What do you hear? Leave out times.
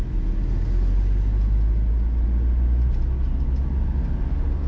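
Troller 4x4 driving through town, heard from inside: a steady low engine and road rumble.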